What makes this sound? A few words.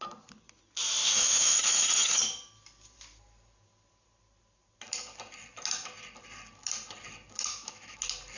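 power tool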